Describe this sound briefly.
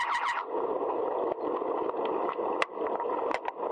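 Muffled underwater pool sound: a steady hiss with scattered sharp clicks.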